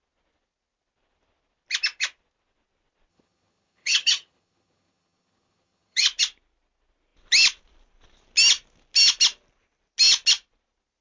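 Young Eurasian magpie calling: about seven short calls, each made of two or three quick pulses, coming roughly every two seconds and closer together in the second half. These are a fledgling's begging calls, given with its beak gaping wide.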